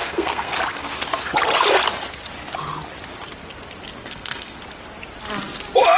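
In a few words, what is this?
water splashing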